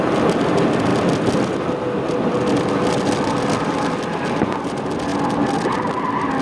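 Honda Jazz 1.3-litre four-cylinder engine running at speed on track, with steady road and wind noise. There is one sharp click about two-thirds of the way through, and the engine note shifts in pitch near the end.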